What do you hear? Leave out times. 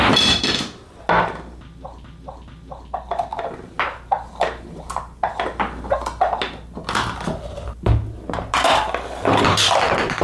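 Tabletop Rube Goldberg chain reaction: a rapid, irregular series of knocks, clatters and rolling as small objects such as plastic cups, wooden blocks and a ball tip over, drop and strike the wooden table.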